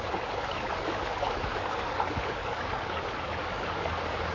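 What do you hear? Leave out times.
Water from a small rock waterfall splashing steadily into a pool.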